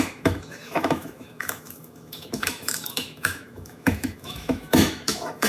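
Irregular small clicks and taps of hard plastic slime-toy parts and tubs being handled on a table, the loudest two about five seconds in.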